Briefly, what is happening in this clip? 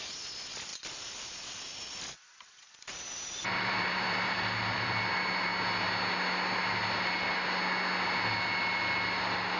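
Handheld belt sander running and sanding hard, cured epoxy fillets on a plywood shell. It comes in several stretches with brief breaks; in the longest, middle stretch the motor runs with a steady hum and whine.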